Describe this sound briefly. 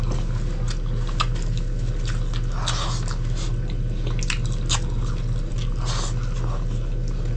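Close-miked eating of grilled chicken inasal by hand: steady chewing and biting, with many short mouth clicks and smacks, over a steady low electrical hum.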